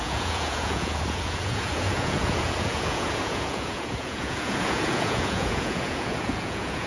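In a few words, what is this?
ocean waves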